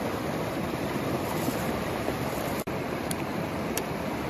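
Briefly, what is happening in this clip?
Fast mountain river rushing over rocks: a steady, loud rush of water.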